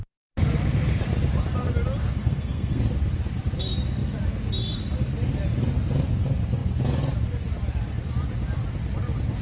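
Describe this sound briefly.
A group of motorcycles, a Royal Enfield Bullet among them, running and moving off together with a dense engine rumble.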